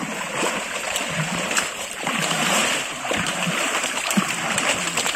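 Water splashing continuously as arms paddle hard in a pond beside a raft made of plastic bottles.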